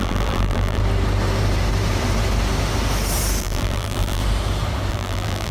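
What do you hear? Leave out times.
High Speed Train with class 43 diesel power cars moving off.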